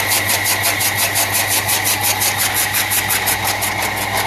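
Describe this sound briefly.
Electric chaff cutter (toka machine) running: its 2.5 hp electric motor hums steadily while the belt-driven flywheel's blades chop green fodder in a rapid, even beat.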